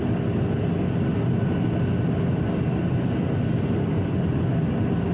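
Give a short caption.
Steady cabin noise inside a Boeing 737-800 in flight: the even hum of its CFM56-7B turbofan engines and the rush of air past the fuselage, heard from a window seat beside the engine.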